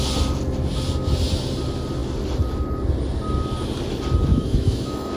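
Concrete mixer truck reversing: its back-up alarm gives short, even beeps a little faster than one a second over the low running of its diesel engine, with intermittent scraping of rakes through wet concrete.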